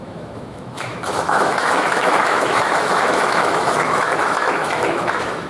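An audience applauding: many hands clapping together, starting about half a second in and dying away near the end.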